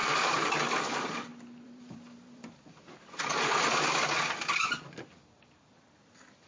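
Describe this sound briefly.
A sliding glass patio door rolling open on its track with a rattling rumble.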